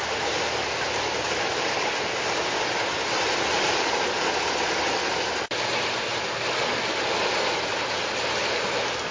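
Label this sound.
rain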